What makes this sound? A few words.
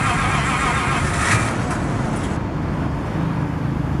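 car starter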